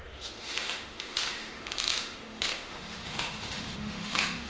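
Close handling noises: a run of short, irregular rustles and crinkles, loudest about one and a half seconds in, around two seconds, and again near the end.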